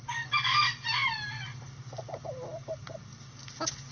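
A rooster crows once, about a second and a half long, starting just after the beginning. Hens cluck softly afterwards, over a steady low hum.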